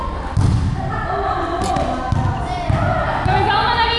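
A volleyball smacking against hands and the hard floor of a large sports hall: about five sharp, echoing hits, the loudest about half a second in. Children's voices can be heard alongside.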